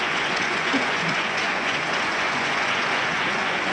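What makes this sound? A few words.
audience applause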